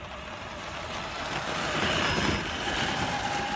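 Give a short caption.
Traxxas TRX-4 RC crawler driving on gravel: a steady electric-motor and drivetrain whine over the crunch of its tyres on loose stones.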